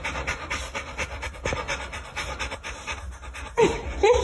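Rottweiler panting steadily in quick breaths. Near the end a run of short pitched sounds starts.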